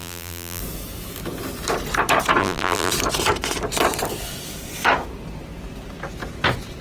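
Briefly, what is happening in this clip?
Plastic screen-protector film being handled and peeled off a tablet.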